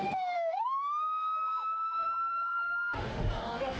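Sirens of an approaching fire-service rescue vehicle: a fast up-and-down wail, about three cycles a second, over a steadier tone that slowly rises. The siren cuts off suddenly about three seconds in.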